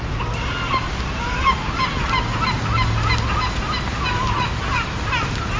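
A flock of birds calling, many short overlapping calls that thicken from about half a second in, over a low steady rumble.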